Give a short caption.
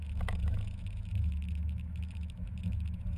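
Mazda Miata driving with the top down: a steady low rumble of wind, engine and tyres in the open cabin.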